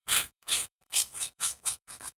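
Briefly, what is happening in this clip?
Velcro hook-and-loop fastener rasping in a quick run of short, faint, scratchy strokes with silence between them.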